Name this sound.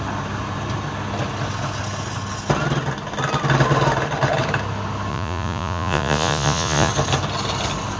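wood lathe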